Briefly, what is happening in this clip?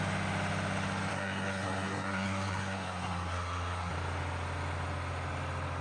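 John Deere 2840 tractor's six-cylinder diesel engine running steadily at low speed while the tractor moves slowly.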